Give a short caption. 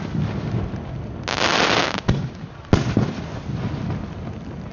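Japanese aerial firework shells bursting overhead: about ten sharp bangs, several in close pairs, with short hissing rushes leading into some of them.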